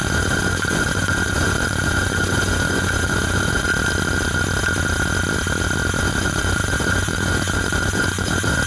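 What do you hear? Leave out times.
IBM Travelstar 25GS DARA-225000, a five-platter 2.5-inch laptop hard drive, running a read/write benchmark. Its platters spin at 5411 rpm with a steady hum and a high whine.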